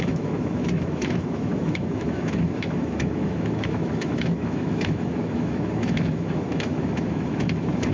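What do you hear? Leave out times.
Steady, loud rumble of the outrigger fishing boat's engine and deck winch as rope is hauled in around the winch drum, with frequent sharp clicks.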